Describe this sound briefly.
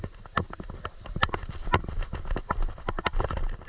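Running footsteps with the rattle of a carried paintball marker and gear.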